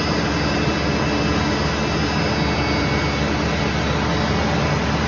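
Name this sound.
machinery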